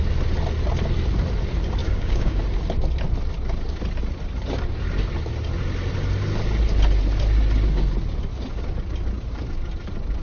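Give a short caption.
Four-wheel-drive vehicle heard from inside its cabin on a rough gravel track: a steady low engine and drivetrain rumble with scattered knocks and rattles from the bumpy ride.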